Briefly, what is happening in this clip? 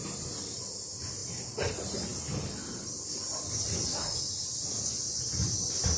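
Steady, high snake-like hissing for a snake played by a line of children, with a few faint knocks beneath it.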